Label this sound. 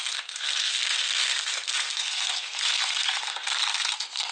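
parchment paper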